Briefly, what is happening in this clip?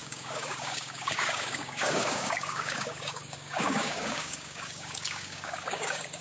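Muddy water splashing and sloshing as a man wades through a shallow stream and gropes with his hands in the mud and water, hand-fishing for catfish.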